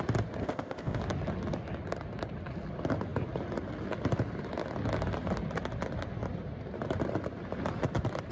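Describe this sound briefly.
Aerial fireworks display: a dense, unbroken stream of crackling and popping with many sharp bangs over a low rumble of bursts.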